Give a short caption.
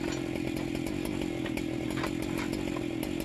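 Husqvarna 3120XP chainsaw's big two-stroke engine idling steadily, with three brief knocks along the way.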